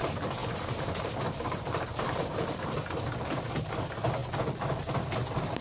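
A flock of young Budapest highflyer pigeons pecking grain from wooden trough feeders, a dense irregular clatter of many small pecks.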